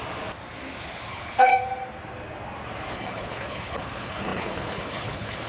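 EF210 electric locomotive's horn giving one short toot about one and a half seconds in, over the steady low rumble of the locomotive and tank wagon rolling slowly while shunting.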